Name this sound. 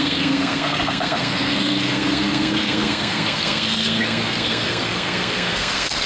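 birds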